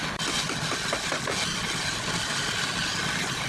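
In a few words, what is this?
nail gun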